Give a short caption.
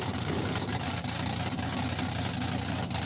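First-generation Chevrolet Camaro drag car's engine running at a steady idle while staging.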